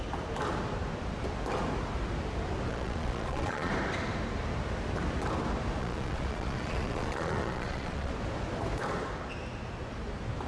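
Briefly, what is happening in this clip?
Squash rally.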